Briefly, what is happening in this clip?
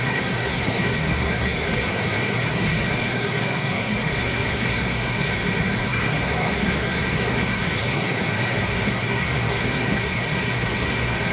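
Steady mechanical hum of a large indoor arena building, with a constant high whine over a low drone and no change throughout.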